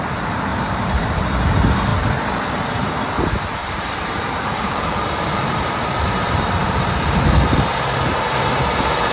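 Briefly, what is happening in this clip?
Road traffic running steadily.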